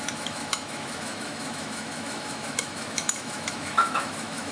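A metal spoon clinking against a glass jar of sauce, a few light taps with the loudest about four seconds in, ringing briefly. A steady low hum runs underneath.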